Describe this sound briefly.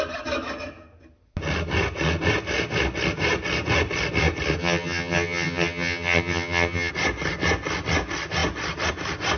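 Hardwood being cut with hand saws.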